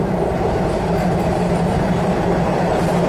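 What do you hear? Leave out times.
Toronto Rocket subway train pulling into an underground station platform, a steady rumble of its wheels on the rails and running gear, with a constant low hum, growing gradually louder as it approaches and runs alongside.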